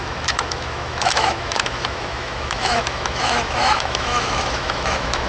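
Steady low diesel rumble of an approaching CSX freight train's locomotives, with scattered short clicks and knocks over it.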